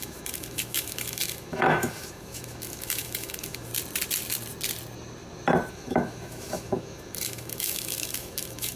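Kitchen handling sounds while a steak is seasoned on a paper plate: a sharp knock about a second in, two more knocks about five seconds in, and light ticking and rattling near the end as seasoning is shaken over the meat.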